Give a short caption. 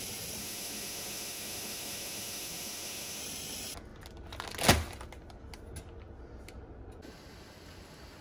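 Water pouring in a steady stream from a tap into a pot, with an even hiss.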